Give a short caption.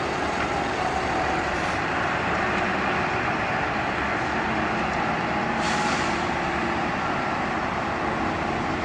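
Diesel engines of a Volvo wheeled excavator and a tipper truck running steadily on heavy earthmoving work.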